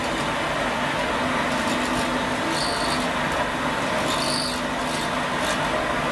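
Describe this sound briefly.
Continuous carbonization furnace machinery running with a steady mechanical drone and a few held tones.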